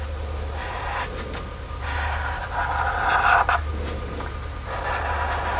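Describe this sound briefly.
Felt-tip marker tracing an outline on paper: the tip scratches across the sheet in several separate strokes, over a low steady hum.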